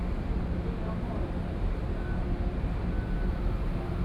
Chiang Kai-Shek Memorial Hall Station - walk in the Station
walking in the Station, Sony PCM D50 + Soundman OKM II